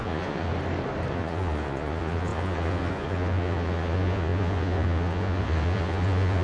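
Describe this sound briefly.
Outdoor engine rumble.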